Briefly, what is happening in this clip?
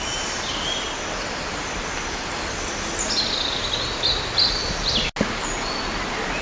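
Great tit chicks in a nest box giving faint, short, high-pitched cheeps over a steady hiss.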